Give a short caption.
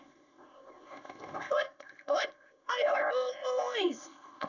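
A child's voice making wordless vocal noises.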